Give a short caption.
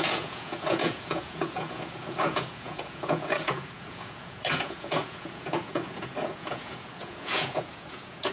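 Irregular metal clicks and clinks of hand tools working the nuts onto the copper terminal studs of a golf cart's forward/reverse switch.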